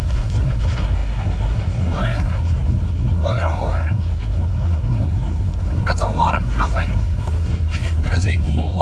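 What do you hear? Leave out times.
Corvette V8 engine running at low speed, heard from inside the cabin.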